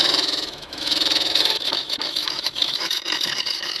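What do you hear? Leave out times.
A turning tool cutting a spinning apple-wood and resin mug blank on a Laguna 18/36 wood lathe.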